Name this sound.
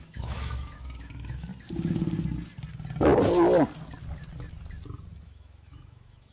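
lion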